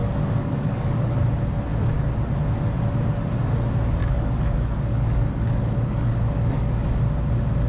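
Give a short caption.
Inside a moving electric train: the running gear gives a steady low rumble, and a thin steady hum runs on top of it. The train is the Echigo Tokimeki Railway express made up of ex-JR Nanao Line cars.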